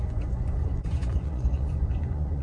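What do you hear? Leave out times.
A man chewing a bite of a crispy fried chicken sandwich with his mouth closed, faint crunches and clicks, over a steady low rumble inside a car.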